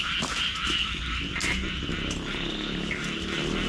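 Night chorus of frogs and insects: a steady high trill over low rustling, broken by two sharp clicks, one about one and a half seconds in and one near the end.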